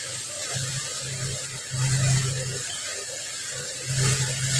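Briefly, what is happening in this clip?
Sauce with baby corn and pork boiling hard in a wok over high heat, bubbling and hissing in uneven swells, with a low hum coming and going underneath.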